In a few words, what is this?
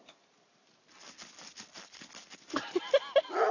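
dog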